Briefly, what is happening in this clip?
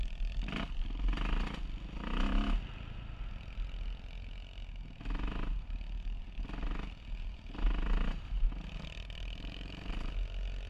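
Dirt bike engines running during a trail ride, heard from a following bike, with the revs picking up in short bursts several times.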